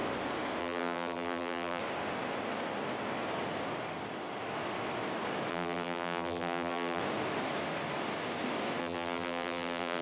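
Shallow river rushing and splashing over rocks, a steady, even rush of water.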